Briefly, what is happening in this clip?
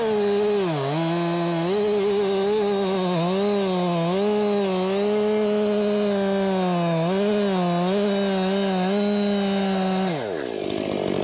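Stihl MS261C two-stroke chainsaw running at full throttle while cutting through a hickory log, its pitch dipping and recovering again and again as the chain loads up in the cut.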